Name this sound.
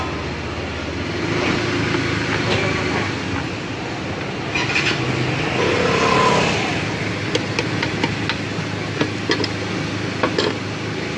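street traffic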